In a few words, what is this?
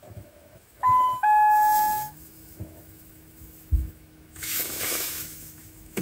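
notification chime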